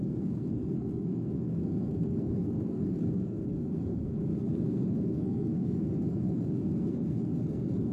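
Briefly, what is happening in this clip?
Steady, loud cabin noise inside a Boeing 737 in flight: the low drone of the jet engines and the rush of air along the fuselage, unchanging throughout.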